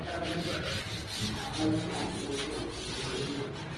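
Curtain fabric rustling and rubbing as it is handled up at the curtain rod, in irregular scratchy strokes.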